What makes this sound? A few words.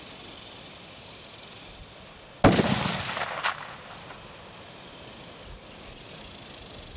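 rifle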